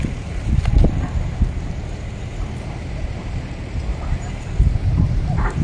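Wind buffeting the phone's microphone as a low, uneven rumble, growing stronger near the end, with faint voices.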